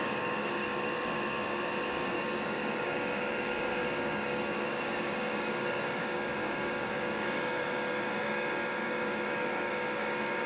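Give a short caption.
Airbus A321's CFM56-5B engines heard from inside the cabin during the climb after takeoff: a steady, loud drone made of many held tones.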